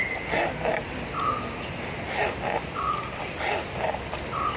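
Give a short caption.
Knife cutting a peeled potato into fry strips: irregular sharp taps of the blade through the potato onto the board.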